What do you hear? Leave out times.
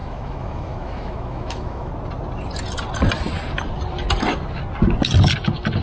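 Scattered clicks, knocks and scrapes of fishing gear and landing net as a bass is netted from a kayak.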